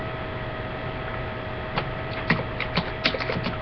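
Steady faint electrical hum, then, about two seconds in, a quick run of about eight light computer clicks.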